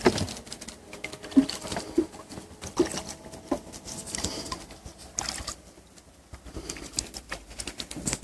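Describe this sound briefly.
Kayak paddles dipping into calm river water.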